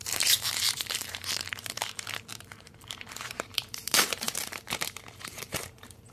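Foil Pokémon booster pack wrapper being torn open and crinkled: an irregular run of crackly rustles, loudest about half a second in and again past the middle, easing off near the end.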